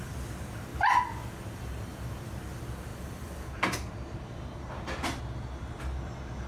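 Siberian husky giving one short, sharp bark about a second in, asking for her ball. Two faint short clicks follow later.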